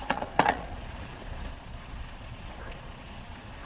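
Ride noise from a mountain bike on a dirt singletrack: a steady low wind rumble on the camera microphone over the tyres rolling on dirt, with a few sharp clicks and rattles in the first second.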